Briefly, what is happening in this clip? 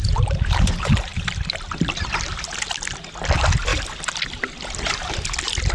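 Double-bladed kayak paddle stroking through the water, with water trickling and dripping off the blades.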